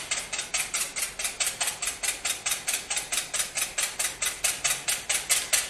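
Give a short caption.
Wire hand whisk beating egg whites in a glass bowl.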